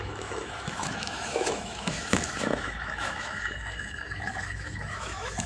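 Godrej 6.2 kg top-load fully automatic washing machine filling for its third cycle, with water running and gurgling into the drum among the clothes. A few louder sloshes come about two to three seconds in, and the sound cuts off suddenly at the end.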